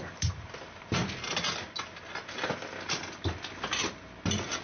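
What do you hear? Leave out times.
Footsteps crunching and scraping over rubble and grit on a cellar floor: irregular knocks and crunches.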